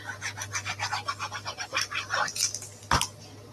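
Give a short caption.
Paper and cardstock being handled and pressed down on a craft table.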